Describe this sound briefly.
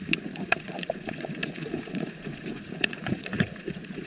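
Underwater sound on a coral reef: a steady wash of water noise, with many sharp, irregular clicks and crackles typical of a reef heard underwater.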